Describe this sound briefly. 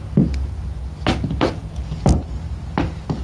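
Heeled ankle boots tapping on a porch floor as a tap-dance Cincinnati step is danced (step, brush, heel drop, shuffle, heel drop), repeated side to side: about a dozen sharp taps and scuffs in uneven clusters.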